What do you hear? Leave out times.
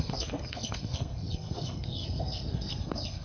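Chicks peeping.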